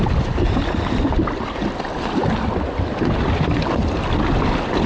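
Wind buffeting the microphone over choppy sea water lapping against a jet ski.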